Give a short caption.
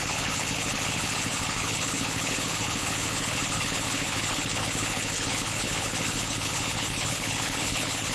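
Band saw mill running steadily, its blade ripping lengthwise through a log, over the even drone of the machinery driving it.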